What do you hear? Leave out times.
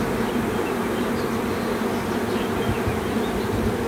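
A swarm of honeybees buzzing, a steady dense hum of many bees flying together.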